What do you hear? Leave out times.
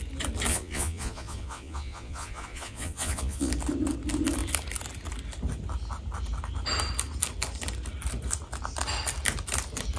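Two baby rabbits chewing cabbage leaves: faint, rapid crunching clicks of nibbling, with a few louder tearing bites now and then.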